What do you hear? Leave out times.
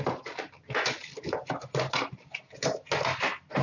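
Upper Deck hockey card hobby box torn open and its foil card packs pulled out and handled: a long, irregular run of short crackling, rustling tears and scrapes of cardboard and pack wrappers, with brief pauses between.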